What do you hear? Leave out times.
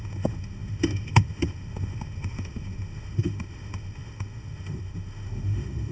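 Hummer's engine running at low revs as it drives slowly over rough dirt track, with scattered knocks and rattles as the truck jolts over bumps.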